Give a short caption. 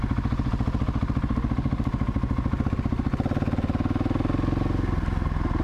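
Husqvarna 701 Supermoto's single-cylinder engine running as the bike is ridden, its note rising and falling with the throttle.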